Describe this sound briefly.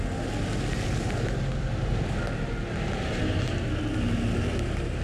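A car driving in the rain: a steady low engine and road rumble with the hiss of tyres on a wet road.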